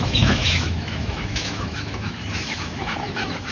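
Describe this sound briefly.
German Shepherd dog panting, an uneven run of short breaths.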